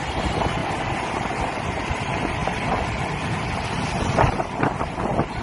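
Wind rushing over the microphone of a moving motorbike, with road and traffic noise beneath it. A few short knocks stand out between about four and five seconds in.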